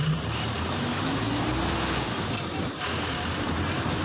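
Minibus engine and road noise heard from inside the cabin as the bus drives along, a steady rumble and hiss with the engine note climbing a little about half a second in.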